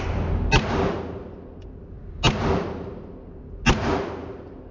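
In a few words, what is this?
pistol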